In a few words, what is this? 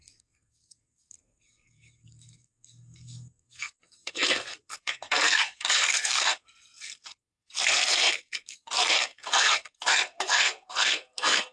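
trowel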